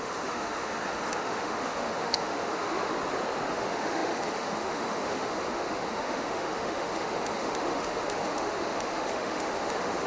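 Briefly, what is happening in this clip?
Shallow muddy river flowing over rocks: a steady rushing of water.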